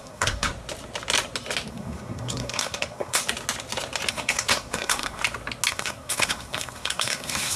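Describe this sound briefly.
Clear plastic bag crinkling and tearing as it is worked open and a small cardboard-and-plastic box is pulled out of it.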